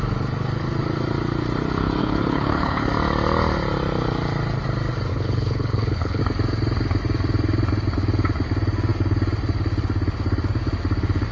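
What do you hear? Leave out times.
Honda Rancher ATV's single-cylinder engine running at low speed through mud and standing water.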